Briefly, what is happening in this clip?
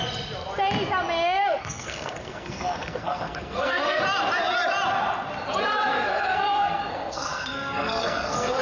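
Men shouting calls to one another during a basketball game, with a basketball bouncing on the wooden court, all echoing in a large gym.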